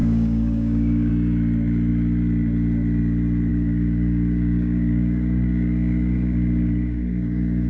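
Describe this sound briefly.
Rally cars accelerating hard, their engines climbing in pitch through the gears.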